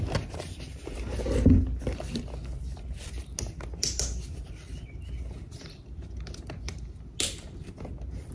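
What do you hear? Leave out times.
Canvas tote and cotton drawstring pouch rustling as items are handled and pulled out, with two low knocks of things set on the table and two short sharp clicks later on.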